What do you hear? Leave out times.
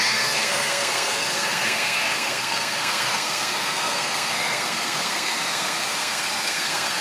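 Model railway trains running on the layout: a steady whirr of small electric motors and wheels rolling on the track.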